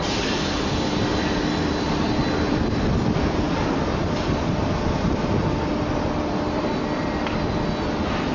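Steady, loud mechanical rumble of the crane machinery working a 12 m³ clamshell grab in a coal hold, with a short hiss about half a second in.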